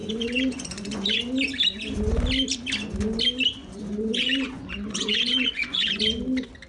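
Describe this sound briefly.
A flock of budgerigars chattering, with dense overlapping chirps and warbles.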